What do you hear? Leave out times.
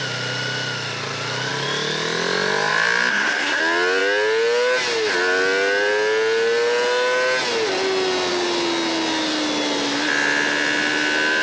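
Kawasaki Ninja 250's parallel-twin engine accelerating through the gears.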